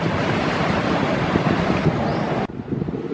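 Wind buffeting the microphone over the steady wash of sea surf, a continuous rushing noise that drops away sharply about two and a half seconds in.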